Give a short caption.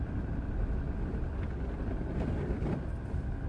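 Car driving at a steady pace: a low, even rumble of engine and road noise.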